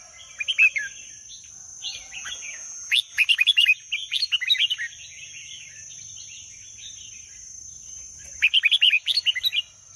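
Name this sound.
bulbul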